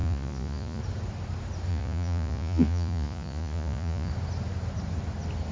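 Outdoor ambience: a steady low rumble with faint bird chirps. About three seconds in there is one short, quick rising squeak.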